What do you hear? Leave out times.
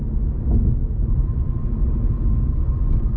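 Steady road noise inside a moving car's cabin on a toll road: a low rumble of tyres and engine, with a faint steady whine.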